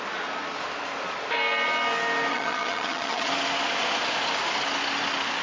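A church bell strikes once about one and a half seconds in, its tone ringing on and slowly fading, over the steady noise of city street traffic.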